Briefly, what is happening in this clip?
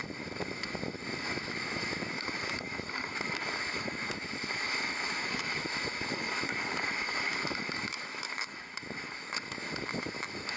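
Steady rushing hiss of dog sled runners gliding over packed snow, with wind buffeting the microphone and occasional light knocks.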